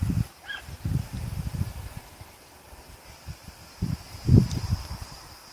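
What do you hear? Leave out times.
A pack of red and blue tick beagles giving tongue on a hare's trail.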